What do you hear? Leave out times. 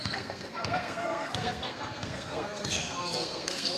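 A basketball being dribbled on an indoor court during play, its bounces coming through amid players' and onlookers' shouts and chatter.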